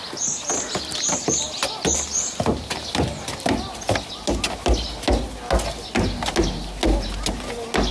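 Footsteps on wooden boardwalk planks, about two to three a second, growing louder and heavier toward the end.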